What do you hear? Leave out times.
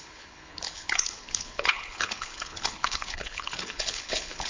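English Labrador retriever chewing raw meat noisily.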